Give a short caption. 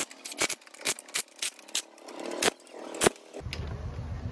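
A string of sharp clicks and clinks.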